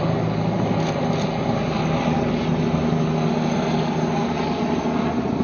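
Forestry coordination helicopter flying low overhead: a steady rotor chop over the engine's drone.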